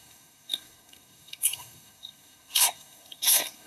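Crisp veggie straws being bitten and chewed: four separate crunches with quiet gaps between, the last two loudest.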